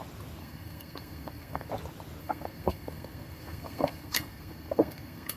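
A person drinking carbonated soda from a glass: a string of small gulps and wet mouth clicks roughly every half second, with a louder mouth sound near the end.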